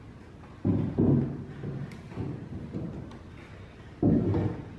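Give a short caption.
Irregular knocks and clunks of a plastic tail-light housing being handled and pressed into place against a pickup's sheet-metal bed corner.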